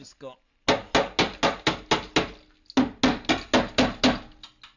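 Hammer striking the rusty steel inner reinforcement of a car's sill, about fifteen sharp metal-on-metal blows at roughly four a second, in two runs with a short pause between them.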